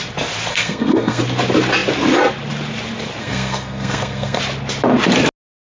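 Hollow plastic car ramps being picked up and handled, with scattered light knocks and footsteps on a concrete floor, and a louder double knock about five seconds in before the sound cuts out. A faint low hum runs underneath for most of it.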